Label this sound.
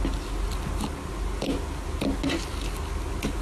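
slime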